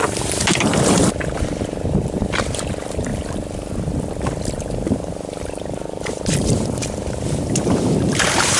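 Small fishing boat's engine running steadily, with wind on the microphone and water sloshing and splashing along the hull, growing louder in the last few seconds. A few sharp knocks are heard on the boat.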